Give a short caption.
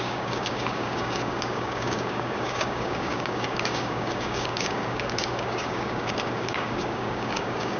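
Folded paper being handled and creased by hand: scattered light crinkles and clicks over a steady hiss.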